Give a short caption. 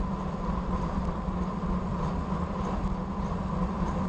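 Steady rush of wind and tyre-on-tarmac noise from a road bicycle travelling at about 30 mph, heard through an action camera's microphone, with a thin steady whine running under it.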